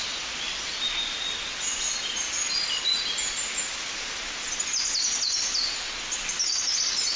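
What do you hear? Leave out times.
Small birds chirping and trilling again and again, in short high-pitched phrases over a steady background hiss.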